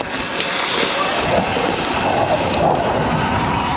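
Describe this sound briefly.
Wind rushing over a helmet-mounted camera with tyre noise from a Sur-Ron electric dirt bike riding over gravel.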